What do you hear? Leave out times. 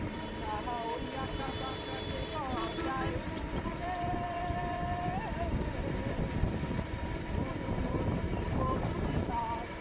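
Road traffic heard from an open vehicle moving along a road: steady road and engine noise.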